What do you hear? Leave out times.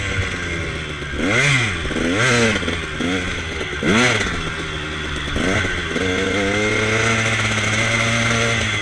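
KTM two-stroke dirt bike engine revving up and down again and again as the throttle is opened and closed.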